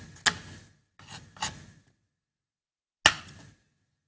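Kitchen knife slicing through an onion onto a wooden cutting board: several sharp cuts in the first two seconds, a pause, then one more cut about three seconds in.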